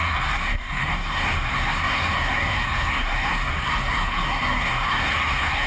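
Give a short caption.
Onboard sound of a 2012 Zero S ZF9 electric motorcycle at racing speed: steady wind rush over the microphone with the electric motor's thin whine.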